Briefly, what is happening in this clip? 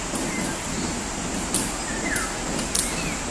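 Outdoor ambience.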